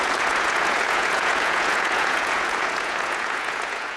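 Audience applauding, a dense steady clapping that slowly fades toward the end.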